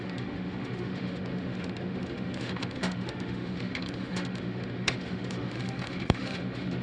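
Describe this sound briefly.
Split-type air conditioner's outdoor condensing unit running with a steady hum, its compressor and fan on again as the unit is tested after its breaker-tripping fault. Light clicks are scattered through the hum.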